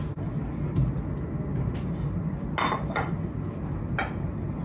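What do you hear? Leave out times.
Dishes and kitchen utensils clinking and knocking on a stone countertop: about half a dozen short clinks.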